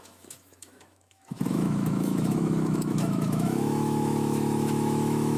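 Kawasaki motorcycle engine starting abruptly about one and a half seconds in, then running loudly and steadily, its pitch rising a little partway through as the bike pulls away.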